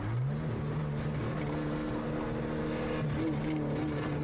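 1990 Acura Integra's 1.8-litre four-cylinder engine revved quickly from idle and held at a steady high speed, with a brief wobble about three seconds in. Its fuel injectors are failing, which the owner says puts the engine into limp mode.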